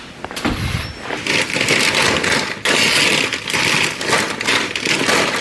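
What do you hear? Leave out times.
Household handling sounds.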